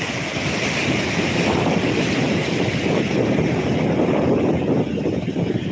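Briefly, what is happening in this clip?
Sea surf washing and foaming against a rocky shore, with wind buffeting the microphone.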